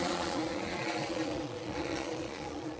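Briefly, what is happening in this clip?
NASCAR Cup Series stock cars' V8 engines running on the track, a loud steady drone from the field of cars.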